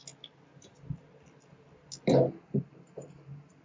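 Small metal scissors cutting paper, and the paper being handled: faint ticks and snips, then one sharper click a little over two seconds in, followed by a couple of softer ones.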